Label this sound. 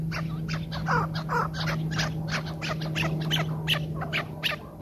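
partridge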